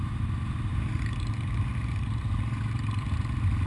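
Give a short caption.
Cruiser motorcycle engine running at low road speed, its pitch rising slowly and dropping back a few times as it accelerates and shifts gears.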